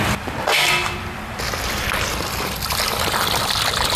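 Water trickling and dripping in an aluminium basin as raw crabs are washed and cleaned by hand, with one brief louder sound just under a second in.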